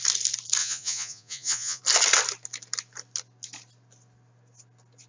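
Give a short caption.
Foil trading-card pack wrapper being torn open and crinkled, with the cards inside handled between the fingers.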